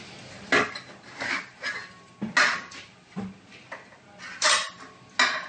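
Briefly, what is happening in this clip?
Steel cable trunking being picked up, turned over and set down on a wooden workbench.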